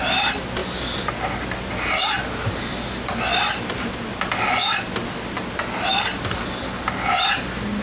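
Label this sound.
knife sharpener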